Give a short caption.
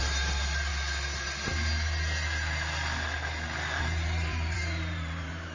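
Evolution cold cut saw with a 7-1/4 inch carbide blade cutting through 1/8-inch-wall steel pipe, a steady loud metal-cutting noise over the motor's whine.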